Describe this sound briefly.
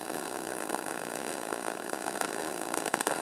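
MIG welding arc on 1/4-inch steel plate under C25 argon/CO2 shielding gas, with the wire fed at 325 inches per minute at 21 volts: a continuous crackling sizzle.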